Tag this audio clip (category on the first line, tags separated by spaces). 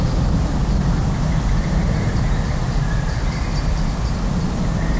Soundscapes > Nature
nature Dendrophone modified-soundscape natural-soundscape sound-installation soundscape weather-data artistic-intervention alice-holt-forest data-to-sound raspberry-pi phenological-recording field-recording